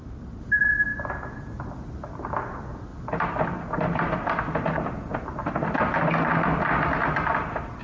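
Dry dog kibble tipped out of a bowl into a stainless steel sink: a faint run of many small clicks and rattles, densest around five and a half to seven seconds in. A brief high chirp sounds about half a second in.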